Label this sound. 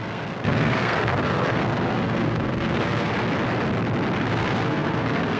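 explosion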